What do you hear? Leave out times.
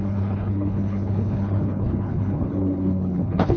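Ford Focus ST 225 Mk2's turbocharged five-cylinder engine running at a steady cruise, heard from inside the cabin as an even drone that slowly sags in pitch.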